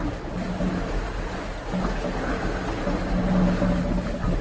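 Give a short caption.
Wind buffeting the microphone and water rushing past the hull of a sailboat under sail, a steady rushing noise with a low rumble.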